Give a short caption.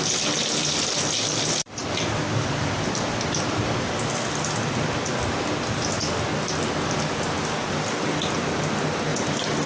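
Hot oil sizzling and crackling in an iron kadhai as battered green chili pakoras deep-fry.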